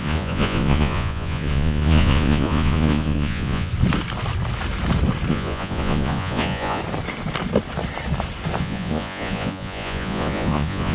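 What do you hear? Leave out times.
Mountain bike ridden over a forest dirt trail.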